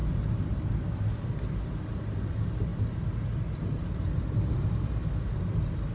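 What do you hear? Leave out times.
Steady low engine and road rumble heard inside a moving car's cabin.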